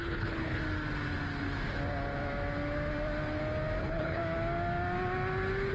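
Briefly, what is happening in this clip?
2012 Kawasaki ZX-6R's inline-four engine running through an M4 Tech 1 aftermarket exhaust while riding, its pitch rising and falling gently with the throttle and dropping suddenly a few times at upshifts. Wind rushes over the helmet camera throughout.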